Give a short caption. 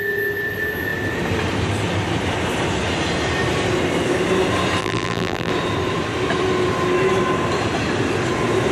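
Double-stack intermodal freight cars rolling past at close range: a steady rumble and clatter of steel wheels on rail.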